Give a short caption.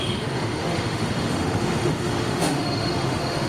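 Deep-frying in a large iron kadai of hot oil.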